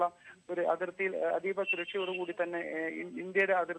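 A man speaking Malayalam over a phone line, the narrow sound of a telephone report in a news broadcast.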